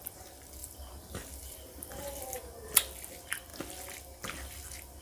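Wet eating sounds of rice and pork ribs curry eaten by hand: squelching of food and chewing, with several sharp mouth clicks and smacks, the loudest about two and a half seconds in.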